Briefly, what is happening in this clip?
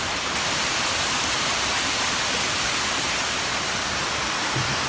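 Steady rushing of a mountain stream in the valley below, with a few soft low thumps of footsteps on a snow-covered suspension bridge.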